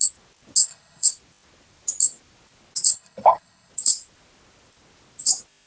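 Computer mouse clicking: about ten faint, sharp clicks, irregularly spaced half a second to a second apart, with a brief lower sound about halfway through.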